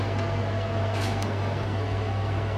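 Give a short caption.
Steady low hum with fan noise from a 3D printer and lab equipment running, broken by a few light clicks and knocks.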